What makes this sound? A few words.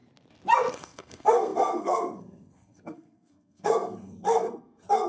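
dog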